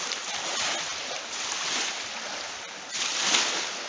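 Small waves washing onto a sandy lakeshore, with wind on the microphone; the wash swells louder a little past three seconds in.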